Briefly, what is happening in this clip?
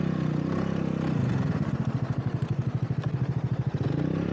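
Wolf Rugby 150cc scooter engine running as it rides off, its engine speed rising and falling several times with the throttle.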